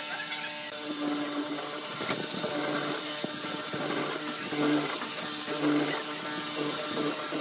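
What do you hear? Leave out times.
Hollow chisel mortising machine running, its motor humming while the square chisel is plunged repeatedly into a pine beam.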